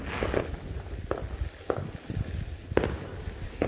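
Neighbourhood fireworks going off: a series of sharp bangs at irregular intervals, the loudest right at the start and about three seconds in, with a brief crackle just after the first bang.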